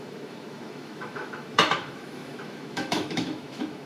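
Metal clinks and knocks of a handheld can opener and tin can being handled: a sharp click a little under two seconds in, and a short cluster of clicks about three seconds in.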